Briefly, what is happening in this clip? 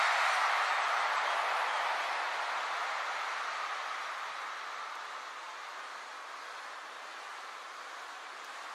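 Large concert crowd cheering.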